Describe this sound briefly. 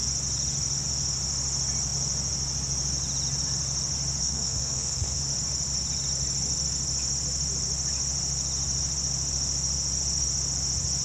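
Steady, continuous high-pitched trilling of singing insects in the grass, unbroken throughout, over a low steady rumble.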